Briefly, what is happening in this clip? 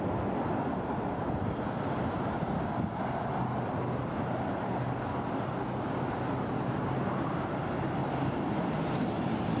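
Steady heavy expressway traffic: trucks and cars passing with continuous tyre and engine noise.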